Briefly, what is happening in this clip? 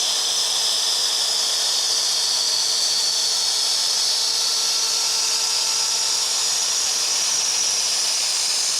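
Shaper Origin handheld CNC router running with a steady hiss and hum as it cuts the inside edge of a pocket in wood.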